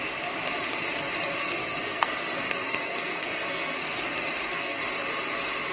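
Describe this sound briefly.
Audience applauding steadily.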